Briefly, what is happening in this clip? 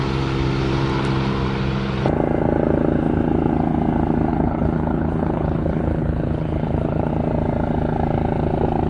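Helicopter flying past.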